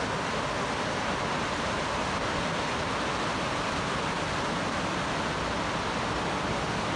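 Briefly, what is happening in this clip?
Ocean surf breaking on a sandy beach, a steady, even wash of noise with no distinct crashes.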